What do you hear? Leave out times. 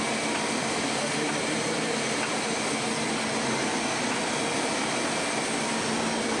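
KBA Rapida four-colour B2 sheetfed offset press running at production speed while printing. It makes a loud, steady mechanical noise with several constant hum tones running through it.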